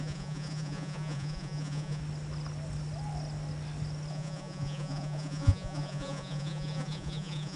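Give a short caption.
Wild insects keep up one steady, high-pitched drone.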